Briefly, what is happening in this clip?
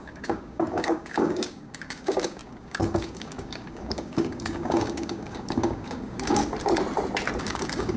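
Joints and parts of a Transformers Masterpiece Optimus Prime toy clicking and knocking as the front wheel sections are rotated around by hand, many small irregular clicks.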